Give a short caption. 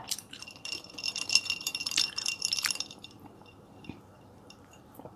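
Close-miked eating and drinking sounds: mango jelly being chewed and iced orange juice sipped from a glass.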